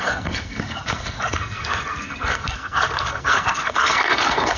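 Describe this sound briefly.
A German Shepherd panting as it runs about with a plastic toy in its mouth, amid scattered sharp knocks and clatters.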